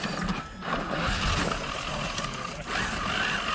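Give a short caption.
Radio-controlled rock crawler driving over granite, heard from a camera on the truck itself.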